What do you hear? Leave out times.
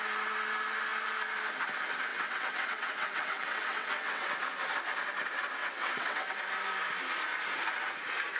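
Ford Escort rally car's engine running at speed, heard from inside the cabin, over a steady hiss of tyre spray off the wet road.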